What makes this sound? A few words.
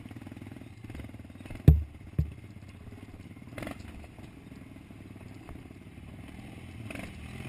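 dirt bike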